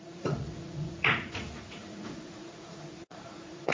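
Pool shots on a table: a cue tip striking the cue ball, then a sharp click of ball hitting ball about a second in, and another cue strike near the end, over a faint steady hum.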